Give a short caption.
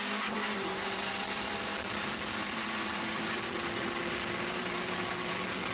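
Car engine pulling hard at highway speed in a roll race.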